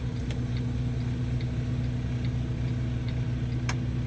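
Semi truck's diesel engine running steadily, heard from inside the cab, with faint light ticking over it and a single sharp click about three and a half seconds in.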